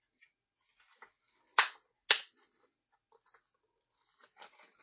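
Plastic packaging of the thermometer's spare thermocouple sensors being handled and opened: faint crinkling and ticking, with two sharp crackles about half a second apart a little over one and a half seconds in.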